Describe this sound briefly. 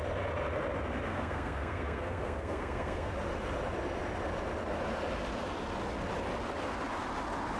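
Transavia Boeing 737's twin jet engines at takeoff power during the takeoff roll.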